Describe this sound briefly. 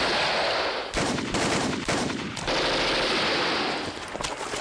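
Heavy automatic small-arms fire in a battle scene: rifles and machine guns firing rapid overlapping bursts, nearly continuous, with a few brief pauses.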